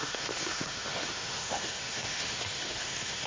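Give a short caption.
Sand and small stones crunching in irregular little clicks and crackles over a steady hiss.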